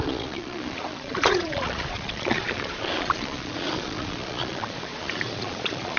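Water splashing and slopping at the bank as a hooked carp is drawn over the landing net, with scattered small splashes and knocks.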